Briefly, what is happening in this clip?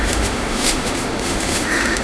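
Plastic packaging crinkling and rustling as a courier mailer and the plastic-wrapped item inside are handled and turned over.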